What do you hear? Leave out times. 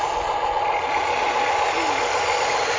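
Huina RC excavator driving on its tracks through loose dirt: a steady motor whine with the tracks grinding and rattling over the soil.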